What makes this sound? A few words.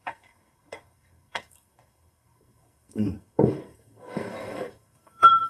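spoon on plate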